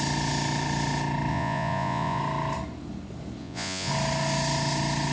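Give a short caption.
Airbrush hissing as it sprays paint, over the steady hum of its small air compressor.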